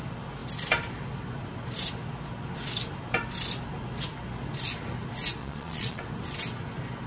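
Knife slicing through raw vegetables, a series of short crisp cutting strokes at about three a second, irregularly spaced, over a steady low hum.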